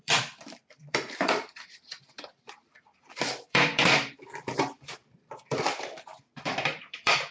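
Handling of an Upper Deck Premier hockey card box and its metal pack tins as the box is opened and the tins are lifted out and set down: a string of irregular knocks, scrapes and clicks, loudest about three and a half seconds in.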